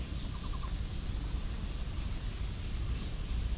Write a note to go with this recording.
Small countryside, Birds sound, Cicada cry